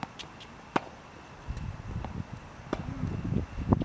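Tennis ball struck by a racket and bouncing on a hard court: about four sharp pops, the loudest about a second in, with lower scuffing noise from shoes moving on the court in the second half.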